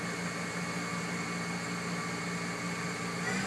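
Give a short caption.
Omni Turn GT-75 CNC gang tool lathe's spindle running with a steady whine. It steps up in several stages, each louder with a changed set of tones.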